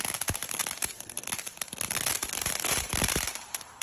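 Fireworks going off in a rapid run of sharp crackling pops, densest just past the middle, then thinning to a few scattered pops near the end.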